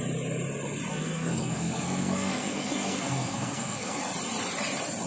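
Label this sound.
motorcycle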